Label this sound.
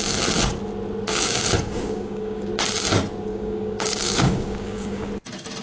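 welding arc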